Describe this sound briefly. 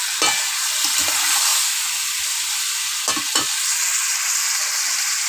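Chicken pieces, potatoes and spice paste sizzling in oil in a metal kadai while a metal spatula stirs them, a steady frying hiss. About four sharp clicks of the spatula knocking against the pan.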